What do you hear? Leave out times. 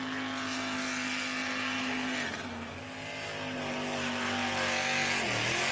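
Lifted mud-bogging trucks' engines running hard through a mud pit, holding a high steady pitch.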